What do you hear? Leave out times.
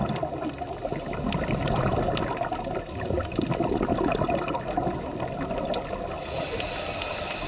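Scuba diver breathing through a regulator underwater.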